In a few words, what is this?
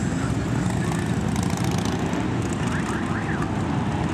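motorcycle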